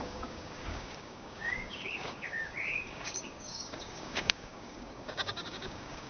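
A young goat bleating once, a high wavering call about two seconds in. A sharp click comes a couple of seconds later.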